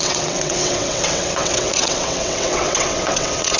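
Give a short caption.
Irregular crackles and clicks over a steady low hum.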